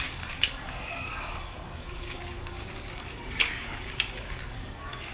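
Crisp napa cabbage leaves being torn and handled: a few sharp snaps with soft rustling between them, under a faint, steady high-pitched chirring.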